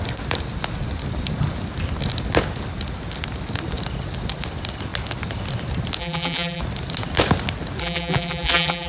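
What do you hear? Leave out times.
Wood campfire crackling.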